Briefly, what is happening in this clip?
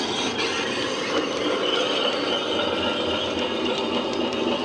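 DCC sound decoder in an OO-gauge Bachmann Class 37 model playing the engine sound of a Mirrlees-engined Class 37/9 diesel through its small speaker as the locomotive passes.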